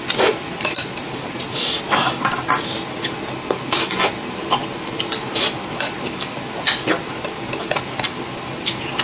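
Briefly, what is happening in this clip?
Close-up eating sounds of a man chewing chicken drumstick meat off the bone: wet chewing and lip smacks, with many irregular sharp clicks of mouth and teeth.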